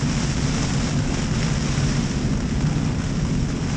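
Storm wind and driving rain beating on a nylon tent's rainfly, heard from inside the tent as a steady rush of noise, with gusts buffeting the microphone.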